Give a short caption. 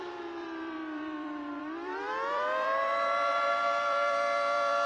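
Federal Signal 2T22A dual-tone outdoor warning siren sounding the attack signal.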